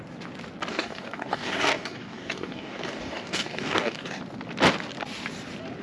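Irregular sharp knocks and clacks, about seven hits spread over a few seconds, the loudest one about four and a half seconds in, over a steady background hiss.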